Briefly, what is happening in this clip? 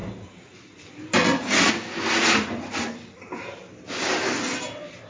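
A metal pizza peel scraping and sliding as a baked pizza is lifted off the stone of a gas pizza oven and set on a wooden board: three spells of rasping, sliding noise.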